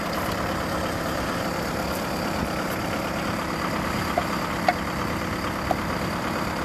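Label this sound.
tractor engine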